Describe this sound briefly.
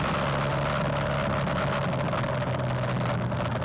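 Quad bike (ATV) engine running very loud under the onboard microphone.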